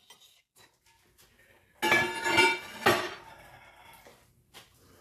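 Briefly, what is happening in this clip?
Fired ceramic ware clattering and clinking inside an electric kiln as a kiln shelf is lifted out with a kiln post stuck to it, knocking into the glazed pieces and breaking a heart-shaped bowl.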